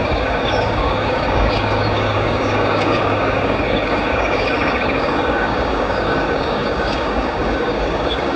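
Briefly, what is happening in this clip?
Steady hum and hiss of a Class 91 electric locomotive and its train standing at the platform.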